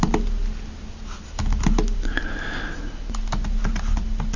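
Typing on a computer keyboard: a scattered run of key clicks, thinning out for a moment about a second in.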